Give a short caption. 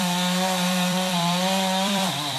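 Chainsaw cutting into a dead tree trunk during a felling cut.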